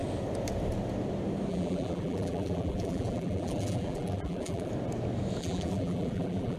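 Steady low outdoor rumble with a faint even hum, and a few light clicks about two-thirds of the way in.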